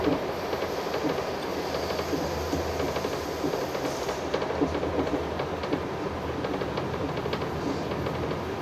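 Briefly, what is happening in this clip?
Running noise heard inside a passenger coach of a moving train: a steady rumble of the wheels on the rails, with frequent light clicks and knocks.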